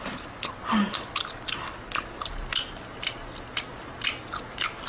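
A person chewing a mouthful of food close to the microphone, with wet mouth clicks about twice a second.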